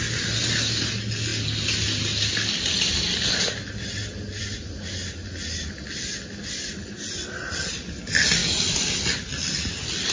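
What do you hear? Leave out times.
Remote-controlled toy snake moving over a tile floor: a steady, even noise.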